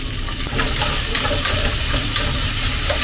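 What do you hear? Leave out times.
Sliced onions sizzling in hot ghee and olive oil in an aluminium pressure cooker, stirred with a wooden spatula that knocks and scrapes against the pot.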